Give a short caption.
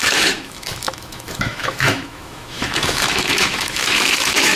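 Thin clear plastic bag crinkling and rustling in bursts as plastic model-kit parts trees are pulled out of it by hand.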